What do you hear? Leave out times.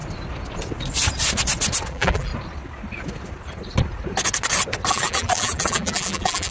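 Repeated scraping strokes of a hand tool working over the ground during garden cleanup.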